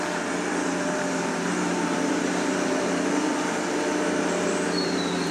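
A steady droning hum of several held tones, unchanged throughout, with a few faint high chirps now and then.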